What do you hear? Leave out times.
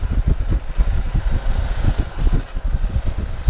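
Motorcycle engine running as the bike rides slowly along a dirt track, heard as an uneven low rumble that rises and falls.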